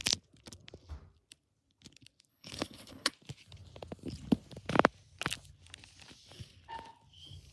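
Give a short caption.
Plastic snack pouch of Feastables MrBeast Cookies being handled and torn open, with lots of sharp crinkling and crackling and a few knocks, on and off throughout.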